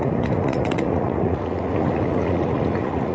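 Liquid being poured into a container, over a steady background hiss, with a few short clicks a little over half a second in.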